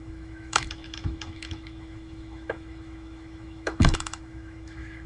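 A few scattered light clicks, then a sharper cluster of clicks with a knock about four seconds in, over a steady low electrical hum.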